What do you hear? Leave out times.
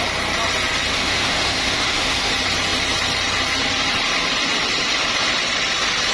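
Band sawmill machinery running steadily with a constant mechanical drone and hum.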